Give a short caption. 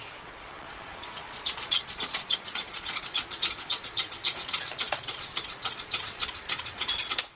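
Rapid metallic clicking and rattling from an engine hoist and its chain as an engine and transmission are lifted, coming in runs with a few short breaks.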